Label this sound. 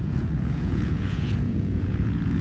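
motocross bike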